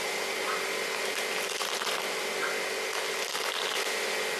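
Steel ladle stirring boiling milk and vermicelli in an aluminium saucepan: two short bursts of clinking and splashing about two seconds apart, over a faint steady hiss.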